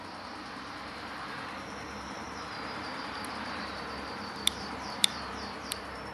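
Steady outdoor background noise, with a rapid run of short high chirps through the middle and three sharp clicks about five, five and a half, and six seconds in.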